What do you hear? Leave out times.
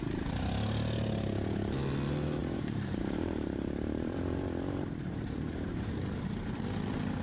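Pit bike engine revving up and down as it is ridden, heard close, with wind noise on the microphone.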